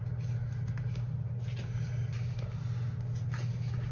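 Soft rustling and a few light clicks of clear plastic stickers being peeled and pressed onto a paper journal page, over a steady low hum.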